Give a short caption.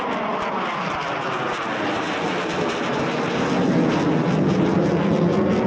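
Eurofighter Typhoon's twin EJ200 jet engines roaring as the fighter passes low overhead, loudest as it goes over.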